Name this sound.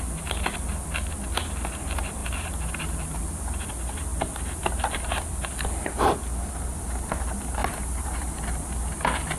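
hobby knife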